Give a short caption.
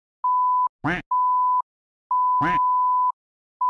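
Several short bursts of a steady censor bleep, broken by sharp clicks.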